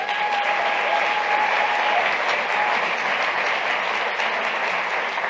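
Audience applauding steadily. A thin held tone sounds over the clapping for about two seconds near the start.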